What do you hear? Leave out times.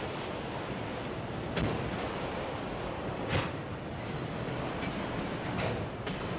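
Freight train rolling past close by: a steady rumble from the cars.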